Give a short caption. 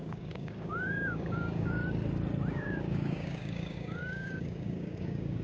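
A handful of short, high, arched chirping calls over a steady low rumble.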